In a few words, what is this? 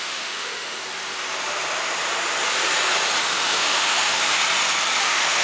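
rain traffic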